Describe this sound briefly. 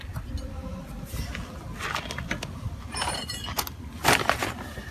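Nuts and washers being put onto the steel bolts of a tank outlet flange by hand: irregular small metal clicks, clinks and scraping.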